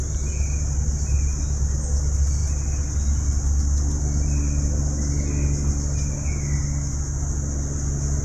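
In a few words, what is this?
road traffic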